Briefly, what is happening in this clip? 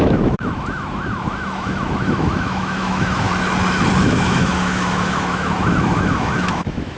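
Emergency-vehicle sirens of a road convoy, wailing and warbling fast.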